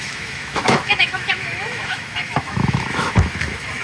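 Clear plastic bag crinkling and rustling as fruit pieces are handled into it on a metal tray, with two sharp knocks, the louder one about three and a half seconds in.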